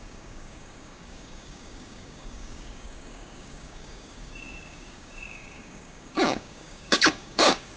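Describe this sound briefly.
Forest ambience: a steady high insect drone with a few short chirping bird calls.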